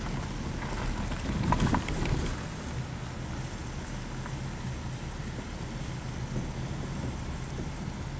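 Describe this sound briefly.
Car moving slowly, heard from inside the cabin: a steady low engine and road rumble.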